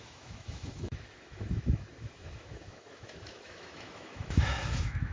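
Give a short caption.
Wind buffeting the microphone in irregular gusts, a low rumbling noise with no steady tone.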